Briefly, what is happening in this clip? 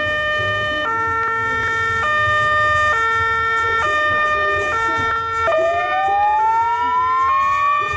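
Police car sirens.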